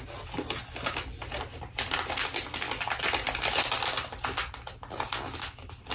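Paper and packaging rustling and crinkling as they are handled: an irregular run of small crackles and ticks, busiest in the middle.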